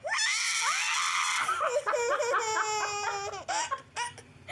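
A toddler girl shrieking and laughing, with a woman's voice squealing along, starting suddenly about a quarter second in. The high-pitched squeals give way to a run of quick giggles in the middle, then to shorter bursts of laughter near the end.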